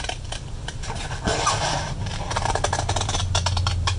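Scissors cutting paper: a run of faint, irregular snips as a paper cutout is trimmed.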